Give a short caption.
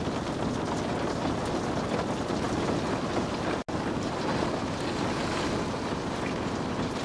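Steady rain falling: an even hiss of rain with a low rumble underneath.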